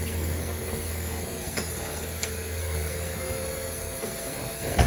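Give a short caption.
Long torque wrench being pulled on a truck's differential pinion-yoke nut at a 450 setting.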